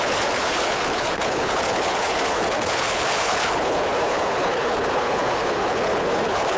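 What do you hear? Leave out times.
Loud, steady wind rush on the microphone of a moving motorcycle, mixed with the motorcycle's engine running.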